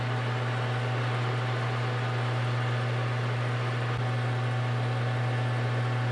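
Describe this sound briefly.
Metal lathe running with a steady motor and gear hum.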